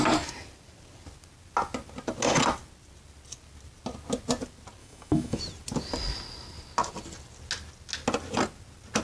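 Scattered faint clicks and rustles of a plug and cord being handled while a string of Christmas lights is plugged in.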